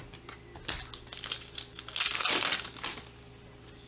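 Foil trading-card pack wrapper crinkling and crackling as it is handled and torn, with a sharp crackle about a second in and a denser burst of crinkling between about two and three seconds in.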